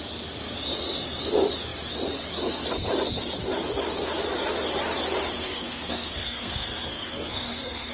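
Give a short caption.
Kärcher K3 Power Control electric pressure washer spraying a jet of water onto a car's side panels and sills on its medium setting, a steady hiss of spray against the bodywork.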